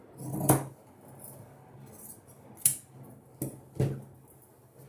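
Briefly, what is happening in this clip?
Large steel tailor's shears cutting through cotton cloth in a series of separate snips, the blades closing with sharp metallic clicks.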